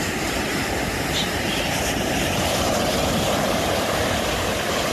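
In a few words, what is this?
ocean waves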